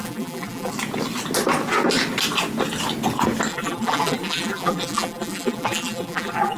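A neighbour's dog barking several times in short bursts, heard over close-up chewing and biting of fried chicken wings.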